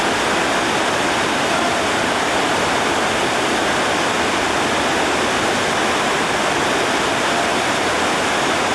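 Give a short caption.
Steady rushing of whitewater cascading over rocks, a river falls close below.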